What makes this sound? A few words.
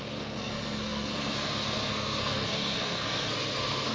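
boat engine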